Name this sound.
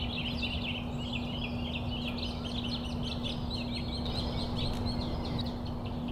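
birds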